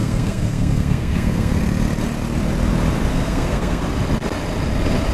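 Royal Enfield Interceptor 650's parallel-twin engine running steadily at a cruise, mixed with road and wind noise.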